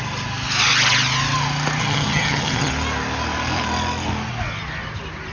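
A motor vehicle's engine passing by, swelling about half a second in and then fading over the next few seconds.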